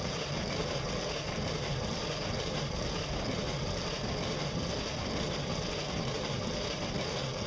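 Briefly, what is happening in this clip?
Steady running noise of a solar- and pedal-powered boat under way, a constant hum with no gasoline engine.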